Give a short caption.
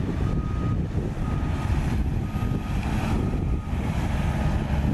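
Caterpillar D5K2 XL crawler dozer's four-cylinder diesel engine running steadily under load while it pushes dirt, with its steel tracks clanking.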